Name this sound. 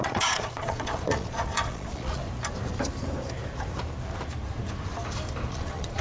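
ratchet wrench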